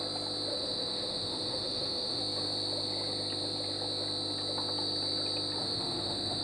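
Crickets trilling steadily in one unbroken high-pitched note, over a low steady electrical hum.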